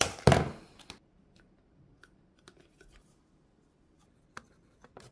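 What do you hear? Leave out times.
Toy window-box packaging being torn and crinkled open by hand.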